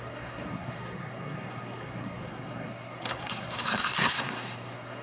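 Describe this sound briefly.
Scattered small clicks and knocks as the opened Asus PN61 mini PC and its circuit board are handled and shifted.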